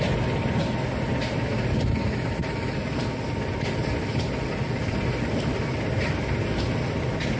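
Steady running of a paddy-field water pump motor, with water rushing through its concrete outlet channel and a faint constant whine. A few soft knocks come about one and a half to three and a half seconds in.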